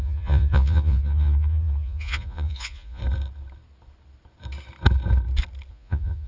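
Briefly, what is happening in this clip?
Mountain bike rattling and clattering over a rough, rocky dirt trail, with heavy wind rumble on the stem-mounted camera's microphone.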